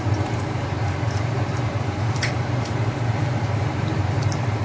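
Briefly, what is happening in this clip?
Pot of fish sinigang broth simmering on the cooker, with a few sharp ticks over a steady low hum.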